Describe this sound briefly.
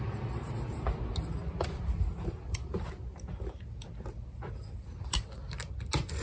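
A box cutter slitting packing tape and scraping along a cardboard box.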